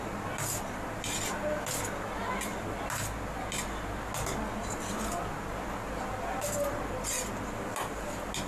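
Steel spoon clinking and scraping against a stainless steel bowl while stirring steamed ragi flour. Short, light clinks come at an irregular pace about every half second to a second, the sharpest about three seconds in and about eight seconds in.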